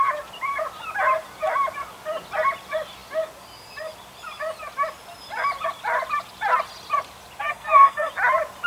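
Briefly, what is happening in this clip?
A pack of fox hounds giving tongue as they run a trail.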